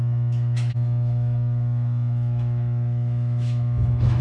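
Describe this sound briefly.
Steady low electrical mains hum from energized switchgear, with scattered metallic clanks and knocks as a steel electrical-panel cover is handled and fitted back on.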